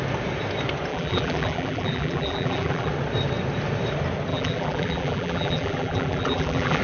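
A car driving, heard from inside the cabin: a steady low rumble of engine and road noise, with a faint irregular high ticking.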